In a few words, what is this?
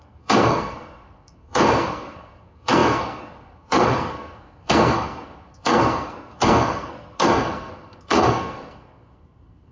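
pistol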